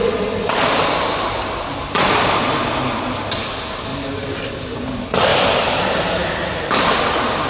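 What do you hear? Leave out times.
Badminton rally.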